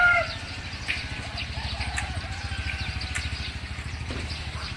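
The end of a rooster's crow in the first half-second, then scattered small bird chirps over a low steady hum.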